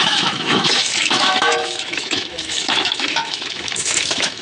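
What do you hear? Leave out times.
Railway ballast stones clinking and clattering into steel pans as they are scooped out by hand, in irregular handfuls, some hits leaving the pan ringing briefly.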